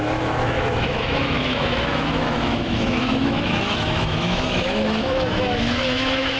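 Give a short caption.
Several speedway saloon race cars running hard on a dirt oval. Their engine notes overlap and rise and fall as the cars accelerate and ease off through the bends, a continuous loud racket.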